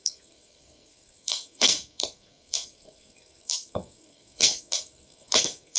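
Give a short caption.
Open wood fire crackling and popping under corn roasting in the husk.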